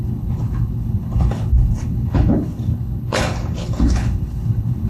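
Cardboard Pocky Almond Crush box being handled and opened: scattered crinkles and clicks of the paperboard, with one sharper snap about three seconds in.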